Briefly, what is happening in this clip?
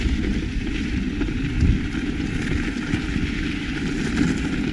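Electric mountain bike riding a gravel track.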